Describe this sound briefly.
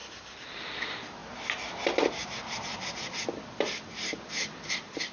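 Beeswax polish being rubbed by hand into a wooden mirror frame with a small pad: short scuffing strokes. They come in two spells.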